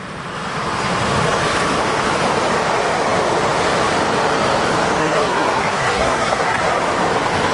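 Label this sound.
train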